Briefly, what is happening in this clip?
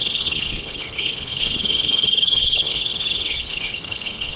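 Night-time woodland sounds.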